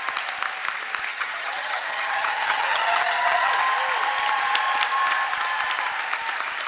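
A large audience clapping, with a few voices cheering. The applause swells to a peak around the middle and then tapers off.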